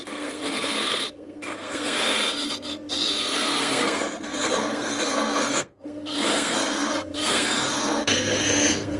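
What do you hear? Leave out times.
Wood lathe spinning a cylindrical wooden blank while a hand-held turning chisel cuts its surface.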